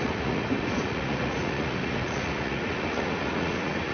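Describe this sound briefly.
Air-conditioned LHB passenger coaches rolling slowly past on the track as the train leaves the station.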